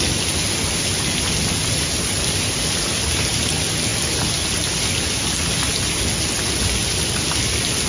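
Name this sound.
rain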